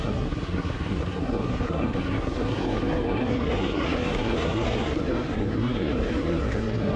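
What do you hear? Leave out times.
Motorcycle engine running under way, its pitch climbing and dropping again and again as the rider accelerates and shifts gears, over a steady low rumble.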